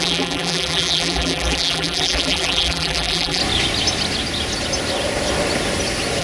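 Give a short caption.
Small birds chirping in quick, dense runs of short high calls over a low, steady background rumble.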